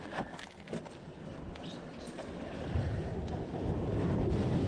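Sea water surging and washing over barnacled jetty rocks, with wind buffeting the microphone. A few light knocks and rustles in the first second, then a low rushing that swells louder about three seconds in.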